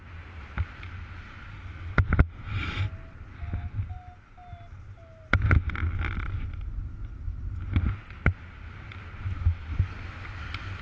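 Airflow rushing over the microphone of a paraglider in flight, with a steady low rumble, and several sharp knocks and rustles from the harness and risers. Twice, for a second or two, a paragliding variometer sounds a run of short beeps, its pitch rising and falling slightly: the signal for rising air.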